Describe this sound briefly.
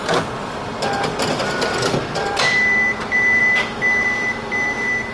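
Konica Minolta bizhub C754e colour copier warming up on a reboot, a normal boot after a printer control board swap: a few mechanical clicks and short motor tones.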